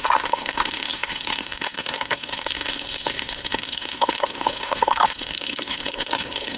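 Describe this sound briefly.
Scattered light knocks and clatters of dry pine boards being handled and set down in a stack.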